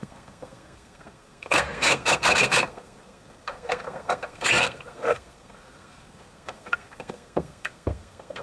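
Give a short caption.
Cordless DeWalt driver with a socket running 10 mm bolts out of the trunk floor, in two short runs of rapid clattering with a high whine.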